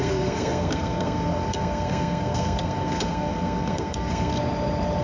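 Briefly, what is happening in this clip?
Scattered light, irregular clicks of a metal dental explorer probe and mouth mirror touching the plastic teeth of a typodont, over a steady hum.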